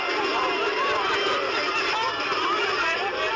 f.cavaliere, monteveglio festa della saracca